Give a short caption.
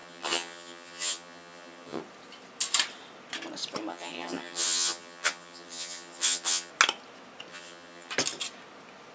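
Paper cupcake liners crinkling and rustling as they are handled and set into a metal muffin tin.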